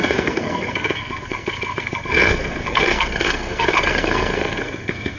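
Paramotor engine running unevenly, with irregular firing and a thin whine, then dying away near the end. It is an unhappy motor with a worn-out clutch.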